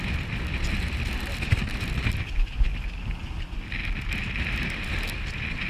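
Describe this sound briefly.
Storm wind buffeting a camera's microphone, a rough, gusty rumble with a few harder jolts, over sea spray.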